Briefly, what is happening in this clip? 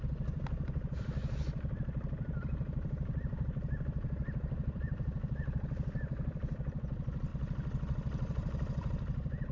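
Small boat's motor running steadily at low speed: an even low hum with no change in pitch.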